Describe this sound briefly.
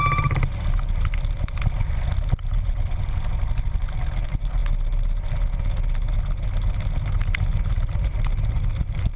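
Harley-Davidson V-twin motorcycle engine running with a steady low rumble, mixed with wind noise.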